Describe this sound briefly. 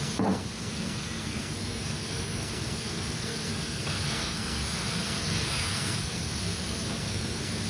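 A coffee roaster running with a steady whir. Over it come two rushing hisses as green coffee beans are tipped into the roaster's hopper.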